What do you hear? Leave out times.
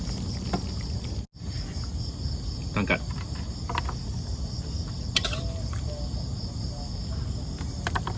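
A steady high-pitched insect-like trilling over a low hum.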